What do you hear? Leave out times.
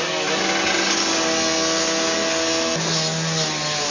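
Two-stroke chainsaw running on a burning house's roof as firefighters cut through it, its engine pitch rising and falling.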